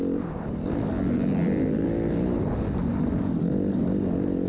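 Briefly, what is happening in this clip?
Motocross dirt bike engine being ridden hard. Its pitch climbs and falls over and over as the throttle is opened and closed.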